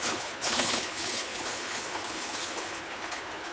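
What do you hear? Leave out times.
Pan of tomato sauce with crabs and prawns simmering on the hob: steady bubbling with irregular spatters and crackles, over a low steady hum.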